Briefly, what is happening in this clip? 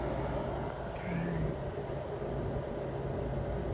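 Steady low machine hum.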